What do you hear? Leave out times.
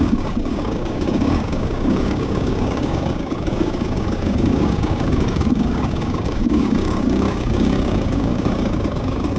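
Enduro dirt bike engine running and revving, its pitch rising and falling over and over as it is ridden off-road.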